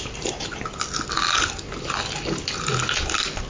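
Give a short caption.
Mouth sounds of eating: chewing mouthfuls of rice and beef eaten by hand, with irregular wet smacks and clicks.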